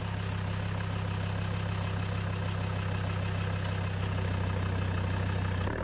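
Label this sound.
car engine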